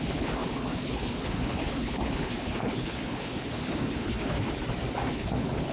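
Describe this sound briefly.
Typhoon wind and rain.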